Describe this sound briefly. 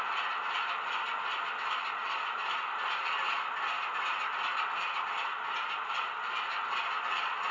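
Class 08 diesel shunter engine sound from a Loksound 5 micro decoder, played through a Hornby model's small bass-enhanced speaker. The engine runs steadily while the model stands still, with a light rattle and little deep bass.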